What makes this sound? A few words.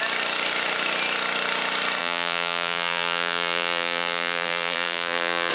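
garden tractor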